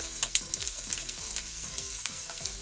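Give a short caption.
Oil sizzling and frying in a nonstick wok while a wooden spatula stirs, with frequent small scrapes and taps of the spatula against the pan.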